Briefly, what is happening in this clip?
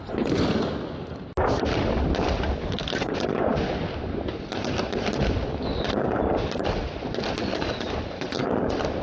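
Fireworks going off in a dense, continuous run of bangs and crackling.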